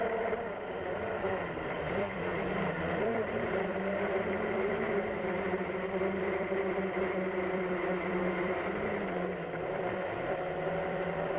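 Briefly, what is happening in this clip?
DJI Phantom quadcopter's motors and propellers buzzing loudly in flight, heard from the GoPro mounted on the drone itself. The pitch of the buzz dips and climbs again several times as the drone manoeuvres.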